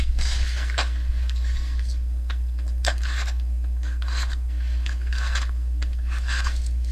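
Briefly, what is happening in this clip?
Plastic wrapping and packaging on a box of baseball trading cards being torn and crinkled in repeated rustling bouts, with scattered sharp clicks and taps of handling.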